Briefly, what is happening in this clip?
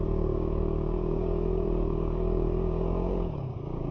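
KTM Duke 200's single-cylinder engine running steadily as the motorcycle rides over a rough gravel track.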